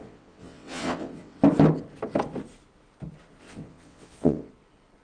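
Carved wooden woodcut printing blocks being handled in a wooden drawer: a string of knocks and short scrapes, about one or two a second, as the blocks are slid, lifted and set down against one another and the drawer.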